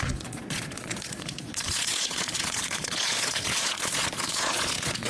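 Foil trading-card pack wrapper being torn open and crinkled by hand, a dense irregular crackling that grows louder about two seconds in.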